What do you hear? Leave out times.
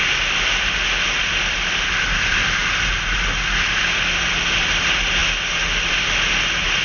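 Sport motorcycle running at a steady cruise, heard from an onboard camera: a steady engine hum under loud rushing wind and road noise.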